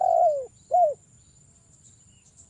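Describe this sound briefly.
Spotted dove cooing.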